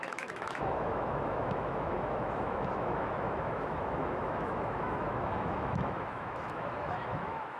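Open-air sound of a youth football match: steady wind noise on the microphone with faint shouts from players. A single thud of the ball being kicked about six seconds in.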